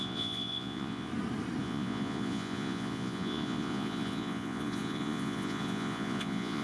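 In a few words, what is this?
street traffic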